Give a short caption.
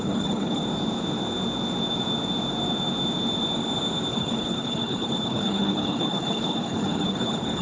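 Doosan Puma MX2500 CNC turning centre running: a steady machine noise.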